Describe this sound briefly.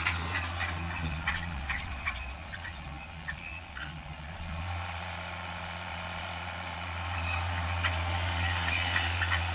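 Heavy diesel earthmoving machinery working dirt: a steady low engine drone with continual clanking and rattling.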